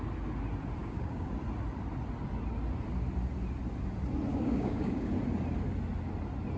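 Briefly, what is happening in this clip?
Kumamoto City Tram 8500-series streetcars running on street track.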